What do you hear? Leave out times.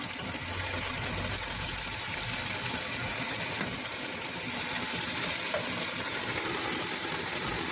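Pinakbet vegetables sizzling in a frying pan, a steady hiss.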